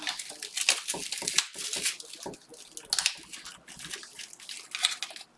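Small cardboard card boxes and clear plastic wrappers being handled on a tabletop: irregular light taps, clicks and rustles.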